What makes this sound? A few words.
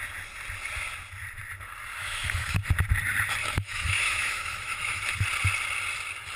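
skis on snow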